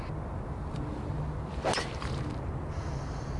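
Golf driver striking a ball off the tee: one sharp crack of the clubhead on the ball about two seconds in.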